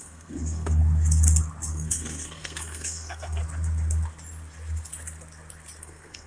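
A flock of domestic pigeons on the loft roof: low cooing with scattered light clicks and a brief wing flutter.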